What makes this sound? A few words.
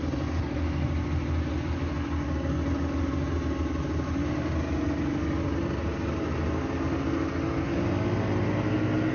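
outboard motor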